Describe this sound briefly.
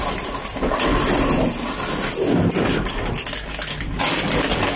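Plastic food packets crinkling and rustling as they are handled and shaken over a stainless steel pot.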